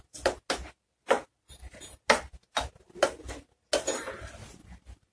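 Slotted steel spatula scraping and knocking against a nonstick frying pan while stirring a thick squid masala: short irregular strokes about three a second, with a longer scrape about four seconds in.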